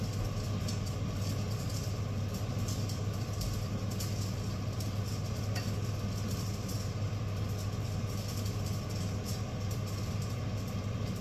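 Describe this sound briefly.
Steady low machine hum, unchanging throughout, with faint scattered crackles above it.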